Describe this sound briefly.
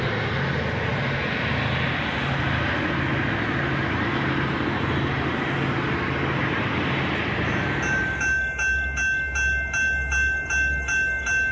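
EMD SD35 diesel locomotive with its turbocharged 16-cylinder 567 engine working as it approaches at the head of a freight train.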